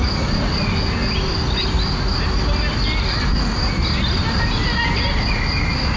Meylan, France - Weddings photos in the park
There were 3 Weddings in the same time in the same place for making photos.
France métropolitaine, European Union, 15 June